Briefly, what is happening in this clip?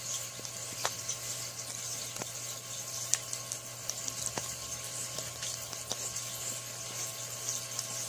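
Sphynx kitten licking bare skin: soft, wet, crackly tongue sounds with a few sharper clicks scattered through, over a steady low hum.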